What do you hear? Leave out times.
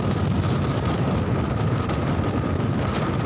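Motorcycle riding at steady speed: the engine runs on under heavy wind buffeting on the microphone, with a faint steady whine.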